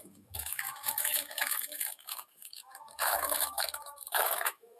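Foil Pokémon card booster pack being torn open by hand: a few short crinkly tearing bursts of the foil wrapper, faint at first, with the louder tears in the second half.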